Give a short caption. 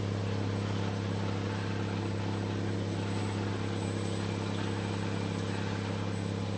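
Engine of a borehole drilling rig running steadily, a constant low drone.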